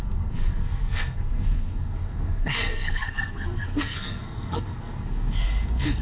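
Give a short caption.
People laughing and chuckling inside a moving car, over the steady low rumble of road and engine noise in the cabin.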